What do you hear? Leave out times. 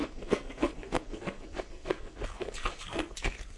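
Close-up crunching and chewing of ice coated in matcha green tea powder: a dense, rapid crackle of bites.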